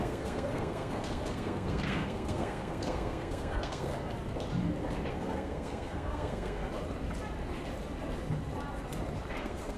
Piata Uniri - Underground, Bucharest
Piata Uniri - Underground